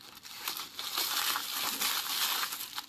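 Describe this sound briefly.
Packaging crinkling and rustling as small padlocks and a little cardboard box are handled and opened.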